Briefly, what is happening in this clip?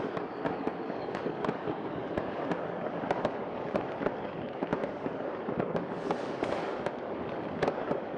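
Fireworks going off all around without a break: a dense, continuous crackle of firecrackers packed with many sharp bangs, and a few faint falling whistles.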